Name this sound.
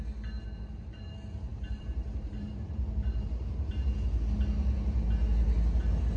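freight train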